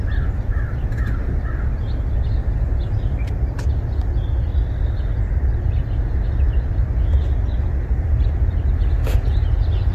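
Outdoor ambience of birds calling in short scattered notes over a steady low rumble, with a couple of faint clicks.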